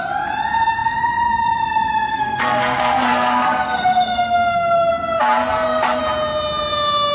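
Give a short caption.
Fire engine siren winding up.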